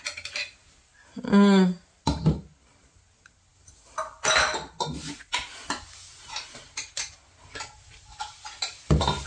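Small glass jars and a metal twist-off lid clinking and knocking together in a plastic colander as a baby handles them: scattered clinks, with a louder cluster of knocks near the end.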